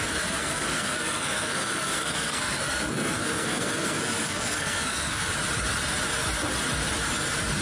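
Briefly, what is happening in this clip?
Dyson Supersonic hair dryer running steadily, its airflow a continuous rushing hiss that shifts slightly now and then as it is moved over the hair.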